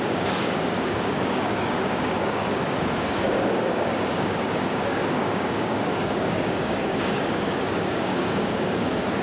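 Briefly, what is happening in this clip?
Poultry processing line machinery running, a steady loud rushing noise with a few faint ticks.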